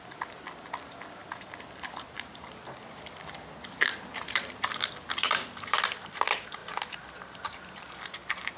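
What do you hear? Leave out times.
A dog chewing and crunching raw turkey drumstick and bone, with wet bites and sharp cracks.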